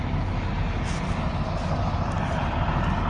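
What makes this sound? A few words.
diesel engine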